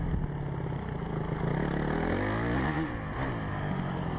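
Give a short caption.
Honda CRF250X dirt bike's single-cylinder four-stroke engine under way, revving up and dropping back again and again as the rider accelerates and backs off.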